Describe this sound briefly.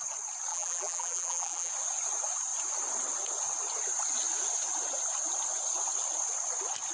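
Steady high-pitched drone of insects in an unbroken single band, over an even hiss, with a few small clicks scattered through.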